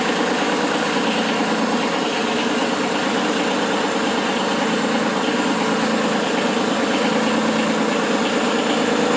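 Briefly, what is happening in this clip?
Kubota B2301 tractor's three-cylinder diesel engine running steadily at an even speed.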